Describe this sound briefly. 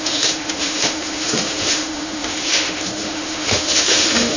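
Puppies scuffling as they wrestle, their paws and claws scrabbling and knocking on a plastic sheet and newspaper in irregular clicks and taps.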